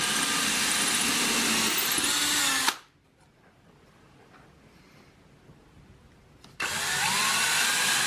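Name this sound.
power drill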